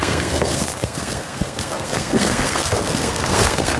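Water running steadily from a hose into a bin, filling it for a disinfectant dip.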